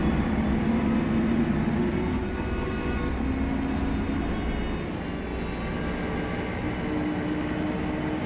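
Double-decker bus driving, heard from inside the upper deck: a steady low rumble with a faint engine hum.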